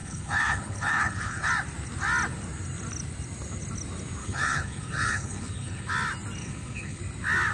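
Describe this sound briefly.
Crows cawing over and over in runs of two to five caws, with short pauses between runs, over a steady low background.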